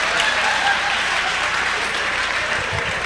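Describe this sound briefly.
Audience applauding after a punchline, slowly fading away.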